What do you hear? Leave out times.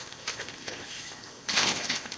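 Close-miked chewing of a mouthful of sandwich.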